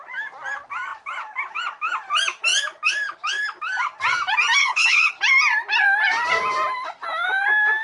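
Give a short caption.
Young puppies yelping and howling in high, wavering cries, one call after another with hardly a break.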